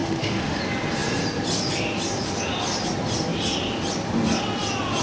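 Nestling birds begging with rapid, thin, high-pitched squeaks, several a second, starting about one and a half seconds in.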